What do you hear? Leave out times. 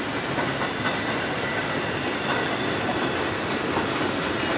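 Double-stack intermodal freight train's well cars rolling past: a steady rumble and clatter of steel wheels on rail, with a faint high wheel squeal now and then.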